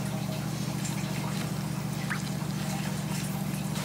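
Cooked bacon strips being worked through a sticky syrup glaze in a stainless steel bowl by hand, making faint wet, sticky sounds over a steady low hum.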